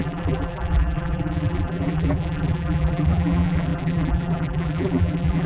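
Niagara Falls pouring over the cliff: a loud, steady, deep rush of falling water that cuts off suddenly at the end.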